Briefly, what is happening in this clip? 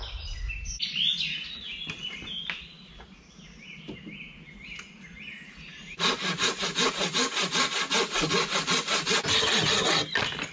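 Hand-tool woodworking.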